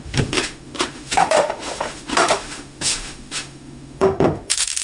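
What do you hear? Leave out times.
Kitchen handling sounds: plates and utensils clicking and knocking as food is served.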